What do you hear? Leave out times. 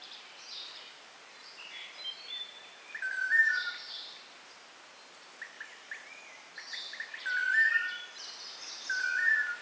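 Long-tailed manakins calling.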